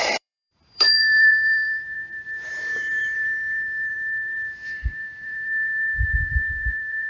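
A rain-sound track cuts off just after the start; about a second in, a meditation bell is struck once and rings on as a single long, steady high tone.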